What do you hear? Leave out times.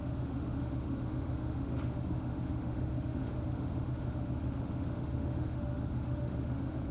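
A motor running steadily with a low, even rumble.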